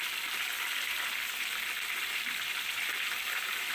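Paprika-coated chicken pieces deep-frying in hot oil in a pan: a steady, crackling sizzle.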